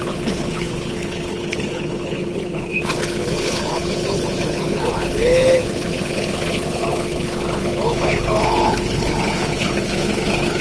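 An engine idling steadily, giving a constant hum, with faint voices in the distance.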